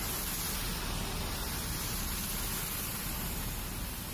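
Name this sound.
water jet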